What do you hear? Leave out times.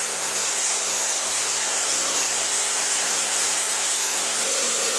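Steady, even rush of a waterfall.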